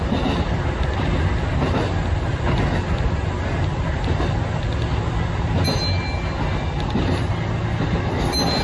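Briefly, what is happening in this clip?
Kintetsu 1400 series electric train running along the line, heard from inside the front car: a steady rumble of wheels and running gear, with wheel clicks over rail joints at irregular intervals.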